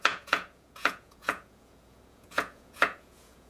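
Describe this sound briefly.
A cleaver-style kitchen knife knocking on cutting boards.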